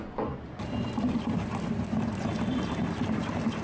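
Silicone oil and carbopol powder being stirred by hand in a plastic bucket with a long plastic rod: a continuous churning swish with many small knocks of the rod. This is the carbopol being dissolved into the oil.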